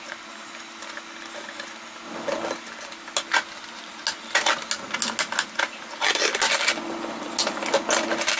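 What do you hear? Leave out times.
Scattered clicks, taps and knocks of hands and a small screwdriver working on wiring: handling the plastic housing of a horn strobe sounder and a wall switch and turning their terminal screws.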